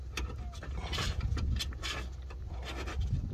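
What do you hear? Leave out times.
Scattered light clicks and metallic rattles as window-regulator mounting bolts are threaded in by hand inside a car door.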